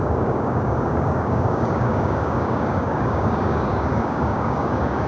Sound effects > Natural elements and explosions
Winchester Wind ambience
Ambient recording of light wind in the wires with very distant traffic. Recorded on a night hike on a hillside just outside of Winchester, UK on a Samsung Galaxy Phone. It was a windy evening with light rain and the wind was just humming in the electricity wires above.
atmosphere, field-recording, traffic